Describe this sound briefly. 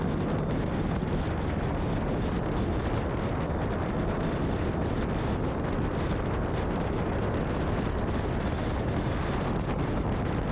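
Steady wind rush buffeting the microphone of a camera mounted on a moving Ford F-truck, with the truck's engine and road noise underneath.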